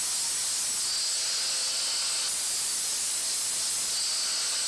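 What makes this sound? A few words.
angle grinder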